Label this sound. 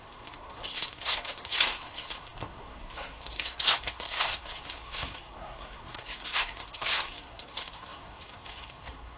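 foil wrapper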